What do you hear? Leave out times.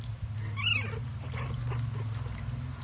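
Young Jack Russell puppies squeaking and whimpering, about five short calls that bend up and down in pitch, over a low steady hum.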